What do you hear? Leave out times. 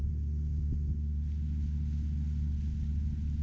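Small outboard motor running steadily at speed, with water rush from the boat's wake.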